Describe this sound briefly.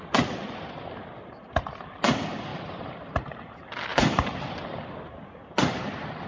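Aerial fireworks shells bursting close overhead.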